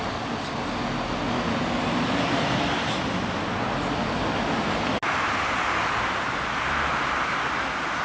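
Steady hum of road traffic, with one short, high sound near the end.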